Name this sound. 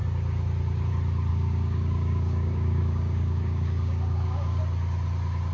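engine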